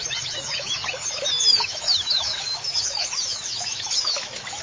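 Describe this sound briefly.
Many white-eyes (pleci) chirping and twittering together in a dense, overlapping chorus of quick high notes, over the steady sound of trickling water.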